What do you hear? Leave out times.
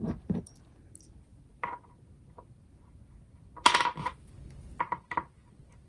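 Small metal screws clinking and clicking as they are handled and set by hand into pre-drilled holes in a drawer panel. A few short, separate clicks.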